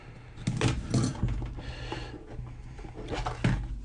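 A small blade slitting the plastic wrap on a foil-covered cardboard card box, then the lid being pulled open. Quiet, with a few short clicks and a brief scraping rustle.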